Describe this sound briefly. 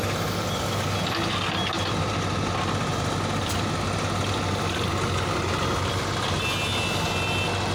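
JCB 3DX backhoe loader's diesel engine running steadily with a low hum while it digs and loads soil, with a few short knocks and clanks from the digging.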